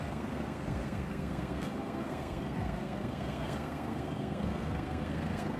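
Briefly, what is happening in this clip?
Helicopter running on a rooftop helipad before lift-off, a steady rotor and engine noise heard from a distance, mixed with wind on the microphone.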